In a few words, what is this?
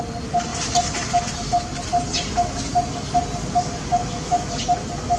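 pulsing tone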